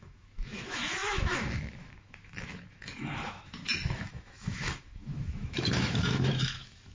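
Rustling and scraping of a black fabric shoulder bag being opened and rummaged through by hand, in irregular bursts, loudest about five and a half seconds in.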